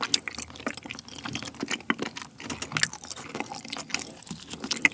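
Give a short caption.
Close-up wet eating sounds of kiri mochi rice cake in a thick cream sauce.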